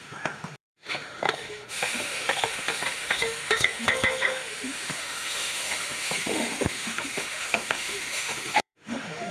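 A spatula stirring and scraping spices in a hot kadai, then tomato purée hitting the hot oil about one and a half seconds in and sizzling loudly, with clicks of the spatula against the pan. The sound drops out to silence twice, briefly, about half a second in and near the end.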